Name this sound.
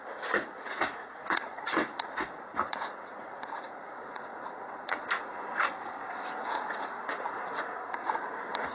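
footsteps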